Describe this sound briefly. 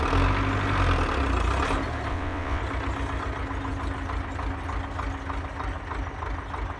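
Belarus tractor's diesel engine running steadily.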